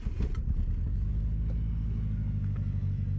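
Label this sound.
car engine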